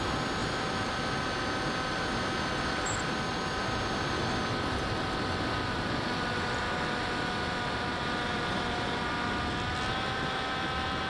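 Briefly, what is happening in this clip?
Motor and propeller of a radio-controlled FPV model airplane heard through its onboard camera: a steady whine over a loud rush of air.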